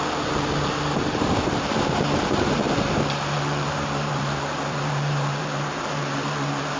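A machine running steadily: a low hum with hiss over it, with some irregular rattling from about a half to three seconds in.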